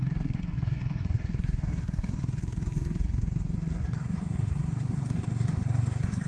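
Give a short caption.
Snowblower's gas engine running steadily, a constant low hum.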